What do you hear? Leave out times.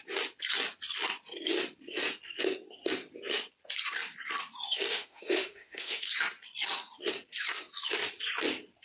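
Clear hard ice being crunched and chewed in the mouth: dense, rapid crunching with a couple of short pauses.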